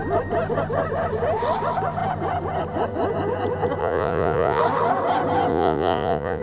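Many overlapping voices snickering and chuckling at once, over a steady low hum. A held tone joins about two and a half seconds in.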